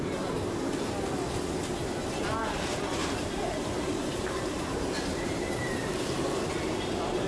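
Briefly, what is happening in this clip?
Busy outdoor market ambience: indistinct crowd chatter over a steady low mechanical hum, with occasional clinks.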